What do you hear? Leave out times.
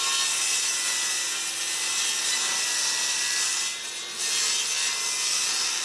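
Portable jobsite table saw ripping a thin plywood sheet in two long cuts.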